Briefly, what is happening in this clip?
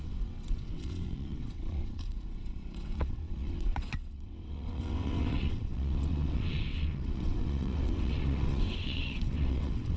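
Motorbike engine heard from onboard while riding across rough ground, its pitch rising and falling as the throttle opens and closes, over rumbling wind and ground noise.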